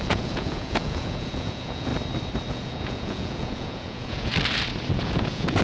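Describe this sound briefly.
Motorcycle on the move: wind buffeting the microphone over the steady running of the engine.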